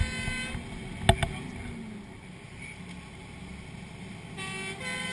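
Fire engine's two-tone siren heard from inside the crew cab, alternating between two pitches near the start and again from about five seconds in, over the steady drone of the moving truck. A sharp knock sounds about a second in.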